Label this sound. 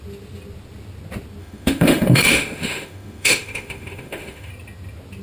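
metal parts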